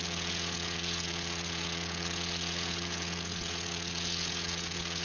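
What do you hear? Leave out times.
Brush cutter engine running steadily at high speed while its metal blade cuts through grass and weeds.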